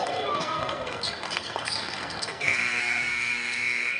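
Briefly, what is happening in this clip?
Indoor basketball game: a ball bouncing on the court among sneaker squeaks and players' and crowd voices in a large gym.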